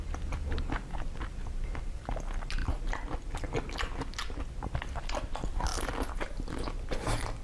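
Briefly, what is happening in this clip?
Biting and chewing a blue-coated ice cream bar.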